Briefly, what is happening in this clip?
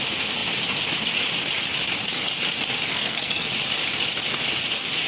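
Hailstones drumming on a conservatory's twin-wall polycarbonate roof and windows: a dense, steady pattering clatter that keeps up without a break.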